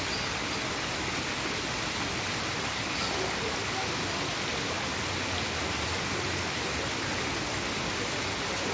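Steady rush of running water with no breaks, with faint voices in the background.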